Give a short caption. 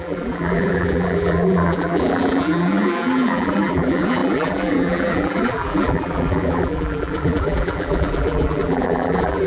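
2000 Yamaha YZ125 two-stroke single-cylinder engine heard from on the bike during a trail ride, rising and falling in pitch over and over as the throttle is opened and closed. It revs cleanly, on a bike the rider calls jetted perfectly.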